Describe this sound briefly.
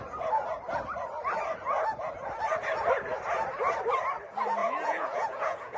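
Many dogs in shelter pens barking together.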